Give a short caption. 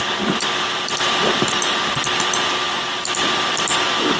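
Computer mouse and keyboard clicks while working in 3D software: a dozen or so light, irregular clicks, some in quick pairs, over a faint steady hum.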